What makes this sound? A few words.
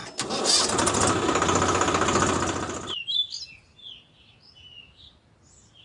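toy motor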